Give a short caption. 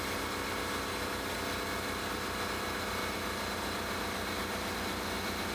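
Diesel engine-driven air compressor running steadily at a constant speed, a continuous drone with a fast, even low pulse.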